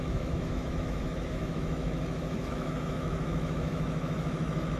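Ford Crown Victoria Police Interceptor's 4.6-litre V8 idling steadily.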